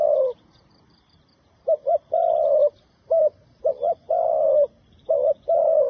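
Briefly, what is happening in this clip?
Dove cooing: short, low, repeated coo notes in quick groups, close and loud.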